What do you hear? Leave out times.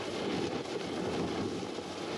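Snowboard sliding over packed snow: a steady rushing scrape from the base and edges, picked up by a camera mounted on the board, mixed with wind.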